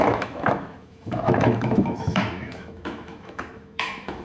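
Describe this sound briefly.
Plastic packaging tray being handled and worked open: irregular clicks, taps and crinkles of stiff plastic, some sharp and loud. A faint steady hum runs underneath.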